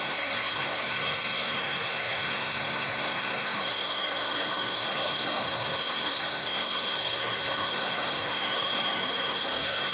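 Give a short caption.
Boeing 737-200's Pratt & Whitney JT8D turbofan engines during engine start: a loud, steady jet whine with two high steady tones.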